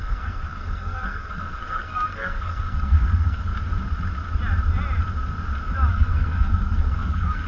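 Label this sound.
wind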